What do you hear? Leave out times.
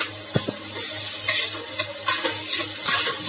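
A steel spatula scraping and stirring soaked urad dal around a stainless steel kadai in irregular strokes.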